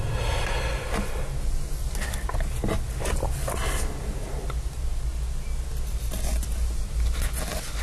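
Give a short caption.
Close-up handling of a dip pen and a bottle of ink.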